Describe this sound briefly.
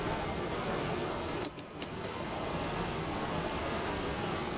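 Ohio River water rushing steadily through the open spillway gates of a navigation dam and churning in the tailwater below.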